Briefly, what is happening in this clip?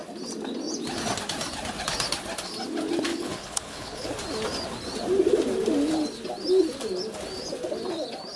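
Domestic pigeons cooing in a loft, a wavy low warbling that keeps coming and going, with faint high chirps and a few light clicks.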